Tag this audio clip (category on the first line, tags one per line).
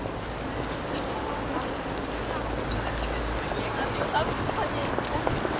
Soundscapes > Urban
cars
walking
traffic